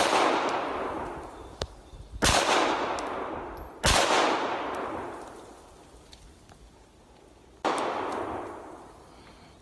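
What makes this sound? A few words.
gunshot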